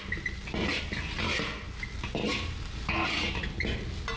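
Two metal utensils, a wok spatula and a ladle, scraping and clanking against a wok as rice and egg are stir-fried, in an irregular run of strokes about two a second. Oil sizzles under the rice between the strokes.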